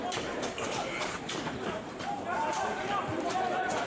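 Indistinct shouting and calls from rugby players and sideline spectators during a ruck, with a few short sharp knocks mixed in.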